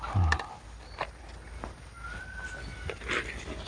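Caisim (choy sum) plants being cut at the base with a small knife and handled, leaves rustling, with a few sharp snaps of stems. A short grunt-like vocal sound comes near the start, and a faint thin whistle is heard midway.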